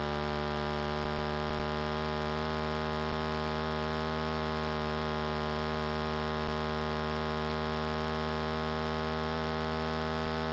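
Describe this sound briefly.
Middleweight supersport race bike's engine held wide open at high revs on the banking, one steady loud note whose pitch creeps slowly upward as the bike gains speed.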